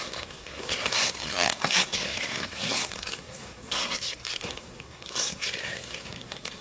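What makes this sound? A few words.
strap buckle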